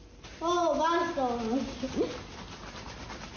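A high-pitched voice making drawn-out, wordless sounds that bend up and down in pitch, starting about half a second in after a quiet moment.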